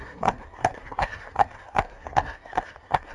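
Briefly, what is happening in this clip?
Friesian horse's hooves on a paved lane at a trot.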